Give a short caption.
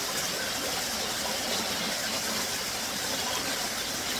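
Small mountain stream running steadily over rocks, a continuous rushing of water.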